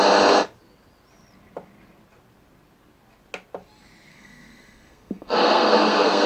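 Soundmaster High Line TR65 radio being tuned across the AM band: a short burst of static hiss from its speaker just after the start and a longer one near the end, cutting in and out abruptly. Between them come a few faint clicks of its buttons and a faint whistle.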